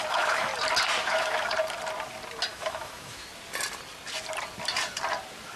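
Jackfruit seeds rubbed and swished by hand in water in a steel bowl, clattering against the metal and splashing. About two and a half seconds in it thins out to a few separate knocks and rattles as handfuls of washed seeds are dropped into a plastic colander.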